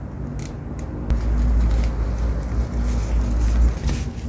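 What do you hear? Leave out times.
Scissors snip jute twine.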